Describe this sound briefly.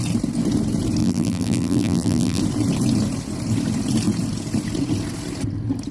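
Kitchen tap running into a stainless steel sink, the water splashing over hands as vegetables are rinsed under the stream.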